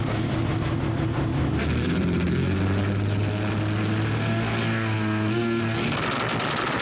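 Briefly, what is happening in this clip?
Turbocharged 20B three-rotor engine of a drag car running hard at high revs.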